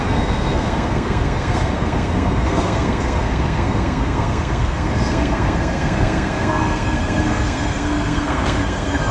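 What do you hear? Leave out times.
Southeastern electric multiple unit running past the platform: a loud, steady rumble of wheels on rail.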